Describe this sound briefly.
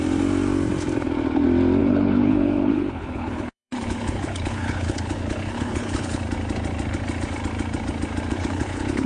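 KTM 300 TPI two-stroke dirt bike engine working up a steep, rocky single-track climb, its revs rising and falling with the throttle.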